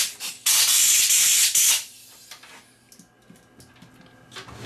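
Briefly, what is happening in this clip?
Compressed-air blow gun hissing in two blasts.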